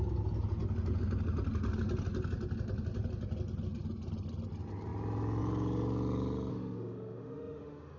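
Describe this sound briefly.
LS V8 engine of a 1984 Chevrolet C10 pickup running as the truck pulls away on its first test drive.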